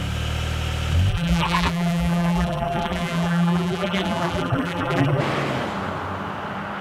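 Car engine revving and accelerating, its note rising as it gathers speed, with a brief sharp crackle about one and a half seconds in. The sound fades away near the end.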